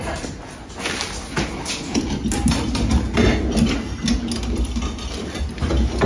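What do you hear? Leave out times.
A small motor hums steadily.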